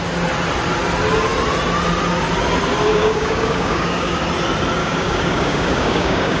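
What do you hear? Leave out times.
New York City subway train running past the platform.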